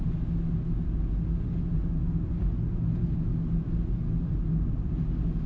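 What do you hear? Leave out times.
Steady low rumble of a car's engine and tyres on a wet road, heard from inside the cabin while driving at an even speed.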